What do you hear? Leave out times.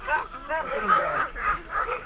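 A pack of harnessed sled dogs (huskies) barking and yipping together in a continuous, overlapping chorus. These are teams staked out on their gang lines, waiting to run.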